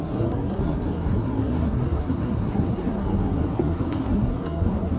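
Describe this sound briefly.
Steady low rumble and hiss of a car driving, heard from inside the cabin.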